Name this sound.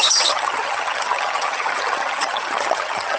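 bird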